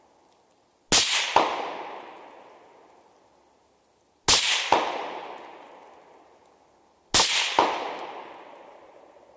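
Three rifle shots fired with 55-grain loads, about three seconds apart. Each is a sharp report, then a second crack about half a second later and a long rolling echo that fades over two to three seconds.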